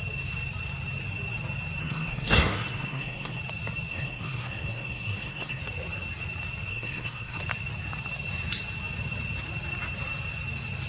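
Steady high insect whine on one pitch with a fainter higher tone above it, over a low rumble. A sharp knock comes about two and a half seconds in and a smaller click about eight and a half seconds in.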